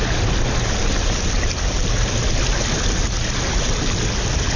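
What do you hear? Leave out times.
Off-road vehicle's engine running with a steady low drone as it wades through river water, the wheels churning up a constant rushing and splashing.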